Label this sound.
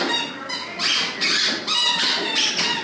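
squeaky toy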